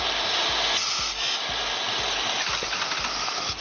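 Table saw running steadily while a fire extinguisher blasts twice: a short hiss about a second in, then a longer one from about two and a half seconds to nearly four. The blasts drive dowels into the spinning blade, and rapid clacks come as the dowels are struck and fired during the second blast.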